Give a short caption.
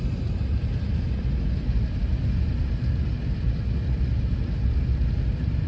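Airbus A380 cabin noise during the descent: a steady low rumble of engines and rushing air.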